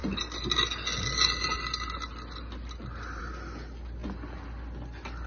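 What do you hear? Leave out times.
Glass jar being handled and shifted on a tabletop.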